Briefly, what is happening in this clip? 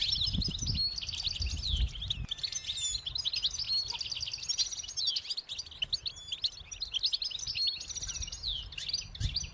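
European goldfinch singing: a long run of fast, tinkling twitters and trills with a couple of short pauses. A low rumble comes and goes underneath.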